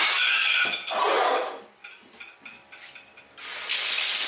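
A couple of short rubbing, scraping handling noises. Then, about three and a half seconds in, water starts running through the washbasin's opened drain pipe: a steady splashing hiss of water pouring out of the bare drain tailpiece with the stopper removed.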